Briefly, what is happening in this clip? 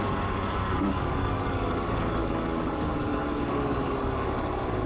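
Dirt bike engine running steadily at part throttle, its pitch drifting slowly lower.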